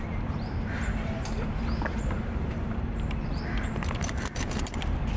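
Small birds chirping faintly now and then, with a quick run of sharp clicks and scuffles about four seconds in.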